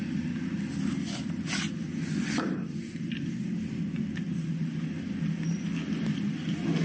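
A steady low machine hum runs throughout, with a few brief rustles and scrapes in the first three seconds or so as a small cardboard box is opened by hand and a WiFi data stick is taken out.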